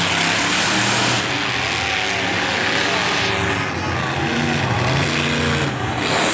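Monster truck engines running on the track, their pitch rising and falling, with the engine noise at its fullest in the first second and a half.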